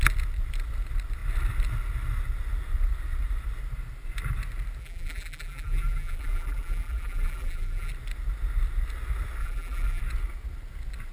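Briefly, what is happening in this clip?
Wind rumbling on the microphone during a snowboard run, with the hiss and scrape of the snowboard's edges on packed snow swelling and fading with the turns.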